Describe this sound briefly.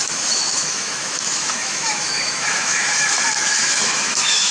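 High-pitched animal calls over a steady outdoor background hiss: a few short chirps.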